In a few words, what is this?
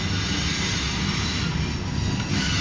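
rumble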